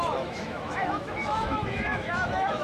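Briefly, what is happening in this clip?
Several raised voices shouting and calling out over one another with no clear words, from the players and onlookers around lacrosse play.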